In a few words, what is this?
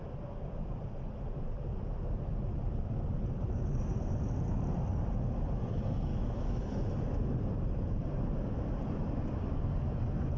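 car wash dryer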